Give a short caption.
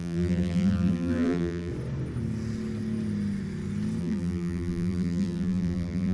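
Off-road race car engines revving hard and easing off again and again, with the pitch swinging up and down as the vehicles work through mud.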